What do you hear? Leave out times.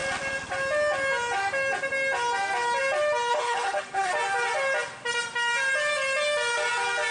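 Tour bus telolet horns, multi-tone horns playing a continuous tune of stepped, held notes.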